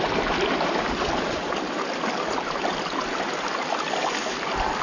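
Mountain river flowing steadily, an even rush of water.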